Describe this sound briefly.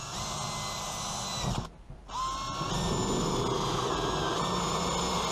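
Electric drill driving a hole saw through a plastic battery box lid.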